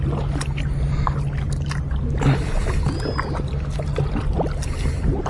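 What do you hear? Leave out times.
Kayak paddle working through calm water.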